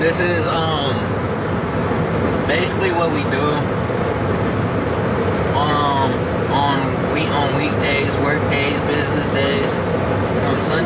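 Steady road and engine noise inside a moving car, with a voice heard at times over it.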